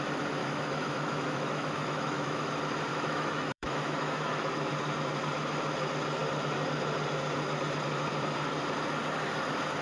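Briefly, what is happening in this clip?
Machinery of an automatic atta (wheat flour) plant running: a loud, steady mechanical hum with a constant low drone.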